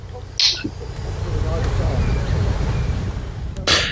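A single sharp click about half a second in, then a low, steady rumbling noise.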